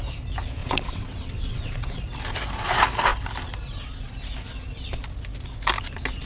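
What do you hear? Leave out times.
Hands crumbling and sifting dry, gritty dirt and sand-cement: scattered crunches and sharp clicks of small lumps breaking, with rustling of dry dirt falling through the fingers.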